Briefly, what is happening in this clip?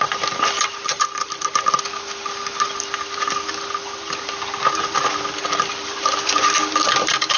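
Small clicks, taps and rubbing of metal and plastic parts being handled: a carbon-brush holder and its wires being fitted into an opened electric drill's plastic housing.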